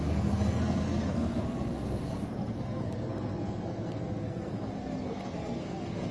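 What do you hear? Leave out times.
Caterpillar C13 ACERT inline-six diesel engine of a NABI 40-foot transit bus, heard from on board while the bus is under way.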